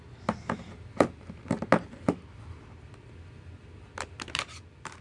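Short plastic clicks and knocks from a Samsung Galaxy Note 2 being handled on a desk as its snap-on back cover is worked off, in two clusters of about five clicks each.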